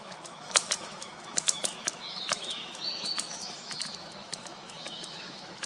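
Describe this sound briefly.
Wood campfire crackling with many sharp, irregular pops over a soft hiss.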